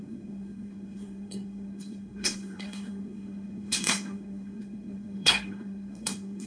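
Cooked Dungeness crab shell cracked and snapped apart by hand, a series of short, sharp cracks that come more often in the second half.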